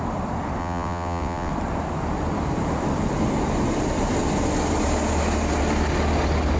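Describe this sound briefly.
Diesel engines of a Networker Turbo diesel multiple unit running as it approaches and passes, growing louder.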